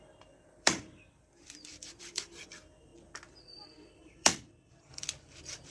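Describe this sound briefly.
A heavy knife chopping chicken pieces on a wooden stump chopping block.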